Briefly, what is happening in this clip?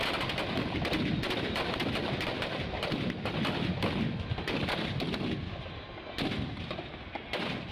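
Firecrackers packed inside burning Dussehra effigies of Ravana and his kin going off in a rapid, continuous crackle of bangs.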